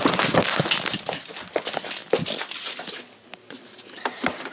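Handling noise: hands and fabric rustling and clicking right against the microphone, busiest in the first couple of seconds, then quieter, with one sharp click near the end.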